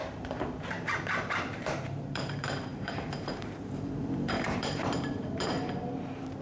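A kitchen utensil knocking, clinking and scraping against a sieve in quick, irregular strokes as steamed potatoes are pressed through it to mash them. A few of the clinks ring briefly.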